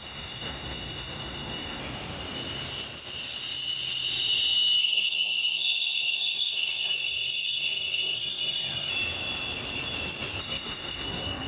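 Freight train of autorack cars rolling past, its steel wheels squealing in several high, steady tones that drift slightly in pitch over the low rumble of the cars. A run of clicks comes near the end.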